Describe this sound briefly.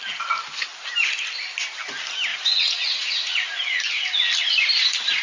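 Many small birds chirping and twittering continuously.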